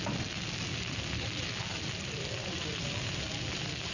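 Chicken leg kababs sizzling on a hot flat iron griddle: a steady frying hiss, with faint voices beneath and a short click about a third of a second in. Just before the end, louder street noise and voices cut in.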